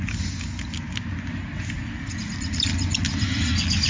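Fingers rubbing and scraping grit off the threaded end of a garden hose close to the microphone: faint scratching and light ticks over a steady low rumble, with a quicker run of ticks near the end.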